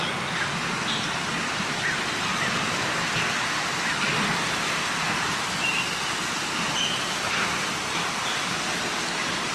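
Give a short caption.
Gentle breeze rustling tree foliage and fallen leaves, an even steady hiss, with a few faint short bird calls here and there.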